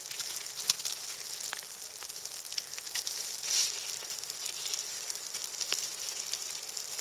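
Footsteps crunching in a thin layer of wet snow: a light crackling hiss with scattered sharp clicks at irregular times.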